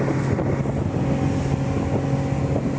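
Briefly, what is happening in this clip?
Small motorboat's engine running steadily at cruising speed, a constant low drone, with water rushing and splashing along the hull.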